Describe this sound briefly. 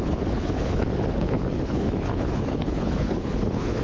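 Steady rumble of wind and road noise from a car driving at speed, heaviest in the low end, with no distinct events.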